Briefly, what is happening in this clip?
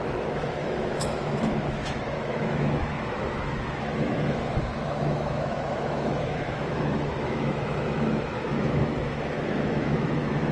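Tractor engine idling steadily.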